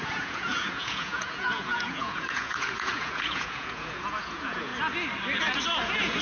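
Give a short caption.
Distant players' shouts and calls across an outdoor football pitch, with a few sharp knocks.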